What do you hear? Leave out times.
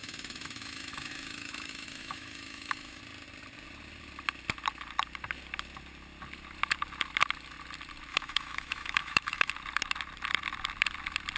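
Dirt bike engine running at low speed on a rough, muddy trail.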